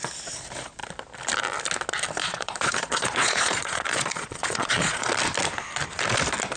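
Clear plastic blister pack crinkling and crackling as it is peeled and pulled away from its cardboard backing, busier and louder from about a second in.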